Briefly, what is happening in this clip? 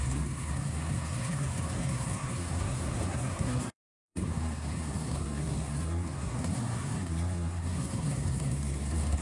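Engines of classic American muscle cars idling and pulling away slowly, their exhaust running steadily.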